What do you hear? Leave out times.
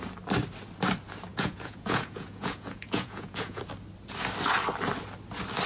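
Hands pressing and kneading slime, making a quick run of crackling clicks and pops. First comes purple slime mixed with foam beads, crunching under the hand.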